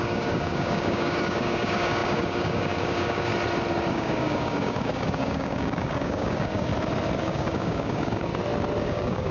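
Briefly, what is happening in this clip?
Two boats' engines running at speed side by side, a steady engine drone under heavy wind and water rush.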